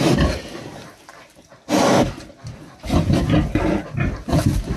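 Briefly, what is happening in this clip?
A heavily pregnant sow grunting at irregular intervals as she noses around in straw bedding.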